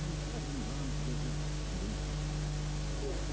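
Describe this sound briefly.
Steady electrical hum under an even hiss.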